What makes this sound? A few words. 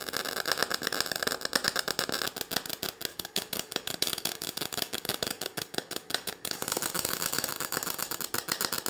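welder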